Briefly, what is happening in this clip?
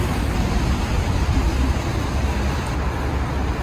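Steady road traffic noise: a dense hiss of passing vehicles over a deep rumble.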